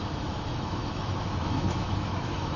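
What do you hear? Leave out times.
Stadler GTW 2/6 railcar running along the line, heard from the driver's cab.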